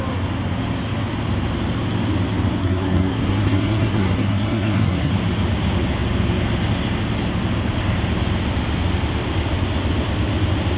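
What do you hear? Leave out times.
Diesel-electric freight locomotives approaching with a steady low engine drone and rumble.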